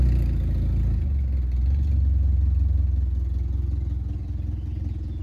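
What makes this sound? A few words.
car engine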